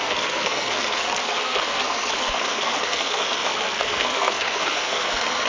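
Hose-fed worm sprinkler spraying water, a steady hiss and patter of spray on the lawn. A brief high-pitched squeal of a voice right at the start.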